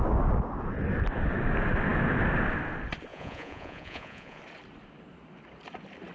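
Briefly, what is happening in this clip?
Whitewater rapids rushing and churning close to a kayak-mounted camera.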